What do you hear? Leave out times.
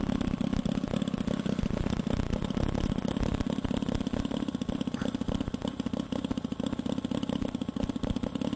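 Scale-model Ellwe two-stroke diesel engine running steadily with a fast, even knocking beat.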